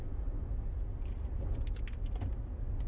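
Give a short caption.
Inside a car cruising at about 50 mph: a steady low rumble of tyres and engine.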